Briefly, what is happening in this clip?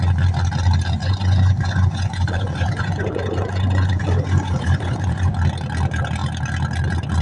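Stock car's race engine idling loudly through its side-exit exhaust, a steady low drone.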